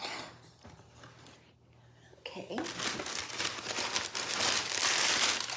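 Brown kraft packing paper being pulled out of a cardboard box and crumpled: a brief rustle, a pause, then crinkling and rustling that begins about two seconds in and grows louder.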